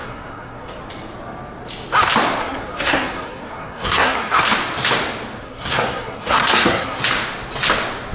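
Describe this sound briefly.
Airsoft AK-47 replica firing single shots, about fifteen sharp cracks in an uneven rhythm.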